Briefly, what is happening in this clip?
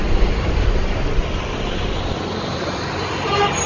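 Street traffic noise.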